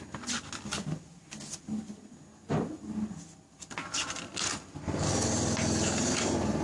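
Pages of a paper booklet rustling and flicking as they are turned by hand, with scattered light clicks and one louder, longer rustle of paper near the end.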